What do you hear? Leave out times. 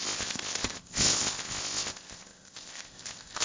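Clear plastic bag being crinkled and squeezed by hand right at the microphone: an irregular run of crackling broken by a few brief pauses.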